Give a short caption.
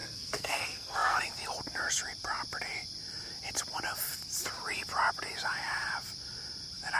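A man whispering to the camera, speech only.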